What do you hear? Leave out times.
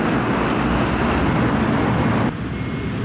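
Steady roadside traffic noise, a broad even rush with no distinct events.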